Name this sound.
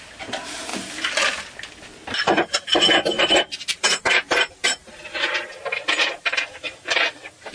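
aluminium extrusions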